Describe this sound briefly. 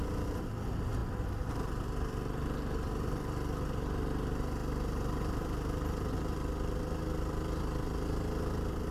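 Yezdi Scrambler's single-cylinder engine running under way on the open road.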